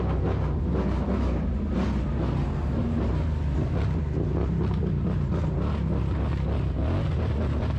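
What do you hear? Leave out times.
ATV engine running steadily at a slow, even pace over a rough dirt trail, with a few scattered knocks.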